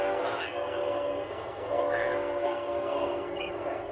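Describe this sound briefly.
Distant diesel locomotive air horn sounding a chord.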